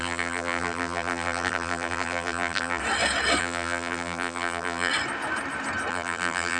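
Wood lathe running steadily with a large workpiece spinning, with a few sharp clicks and a brief rasp about two and a half seconds in.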